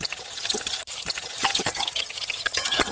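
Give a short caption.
Fish sizzling and crackling as it fries in mustard oil in a karai, with scattered pops of oil.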